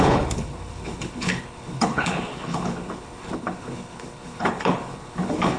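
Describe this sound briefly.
Ratchet strap being released and unhooked from a snowmobile's rear suspension.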